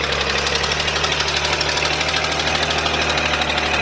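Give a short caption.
Allis-Chalmers D19 tractor's engine running steadily.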